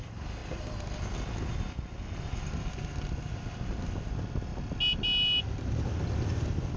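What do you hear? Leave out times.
Single-seater race car's engine running under the onboard microphone, revving up and falling back several times as it is driven off.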